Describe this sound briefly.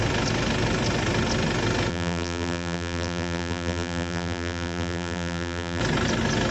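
Steady, even engine hum running without change, with faint short high ticks scattered through it.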